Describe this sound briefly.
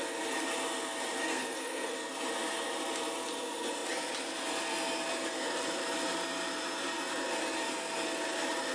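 Dyson DC24 upright vacuum cleaner running steadily while being pushed over carpet. It makes a constant rushing motor noise with a thin, high-pitched whine on top.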